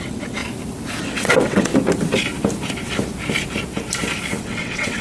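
Handling noise as a garden sprayer's hose is worked onto a brass barbed fitting threaded into an engine block. There is one sharp knock about one and a half seconds in, then light clicks and scraping.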